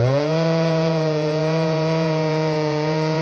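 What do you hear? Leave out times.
Stihl two-stroke chainsaw running at full throttle, bogging briefly as it cuts through incense cedar logs.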